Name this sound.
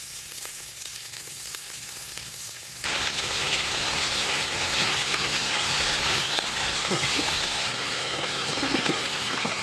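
frying meat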